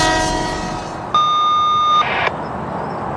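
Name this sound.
train horn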